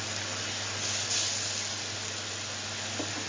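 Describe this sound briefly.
Tomato, ginger and garlic masala paste frying in oil in an iron kadhai, a steady sizzling hiss under a low hum.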